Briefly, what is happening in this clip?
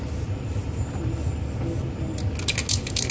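Aerosol spray paint can being shaken, its mixing ball rattling in quick clicks, in three short bursts.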